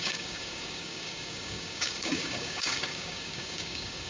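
A few short, scattered clicks and taps over a faint background hiss, the loudest about three seconds in.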